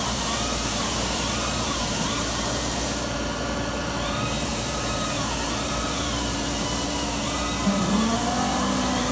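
Industrial robot arm at work in a trimming cell: a whine from its motors or tool that rises and falls in pitch over and over as it moves, over a steady machinery hum.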